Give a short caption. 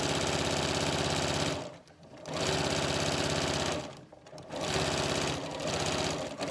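Janome sewing machine stitching bias tape down along a fabric edge in several runs of steady motor running with brief stops between them.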